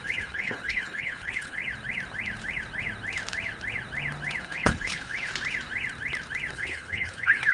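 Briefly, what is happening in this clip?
Car alarm sounding a fast, evenly repeating warbling siren.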